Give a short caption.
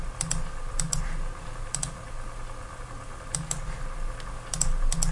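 Typing and clicking on a computer keyboard: keystrokes in scattered small groups. A short hummed 'mm' from a woman comes first.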